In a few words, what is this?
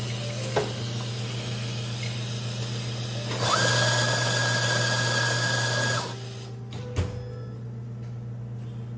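coffee grinder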